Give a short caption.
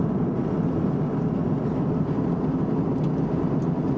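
Steady cabin noise of an airliner on its descent, the engines and rushing air heard from inside the passenger cabin as an even, unchanging rumble.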